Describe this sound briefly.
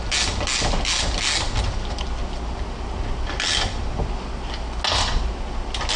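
Hand ratchet wrench clicking as the bolts of a MazdaSpeed 6 transfer case cap are run down and snugged.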